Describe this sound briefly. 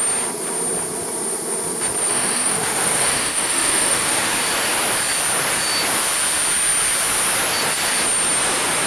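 Swiwin SW220B model jet turbine running steadily at idle: a loud rushing hiss with a constant high-pitched whine.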